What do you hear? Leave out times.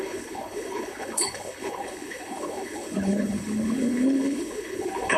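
Epson inkjet printer running its motors.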